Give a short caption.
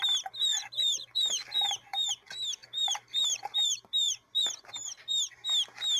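Baby quail peeping.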